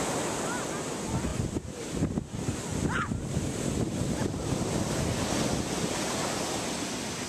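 Ocean surf breaking and rushing in a steady wash, with wind buffeting the microphone.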